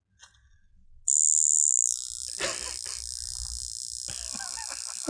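Vintage Bulova Wrist Alarm watch's alarm going off: a high, rasping buzz made by the alarm hammer striking a post, with the case back acting as a sounding board to make it louder. It starts suddenly about a second in, loud at first, drops to a softer buzz, and grows loud again near the end.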